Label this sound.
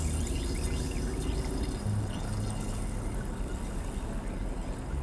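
water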